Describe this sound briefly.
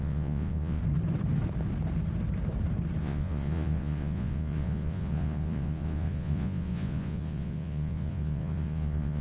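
A vehicle engine running at a steady pitch while driving, with rumbling road noise and a few faint knocks from the rough road.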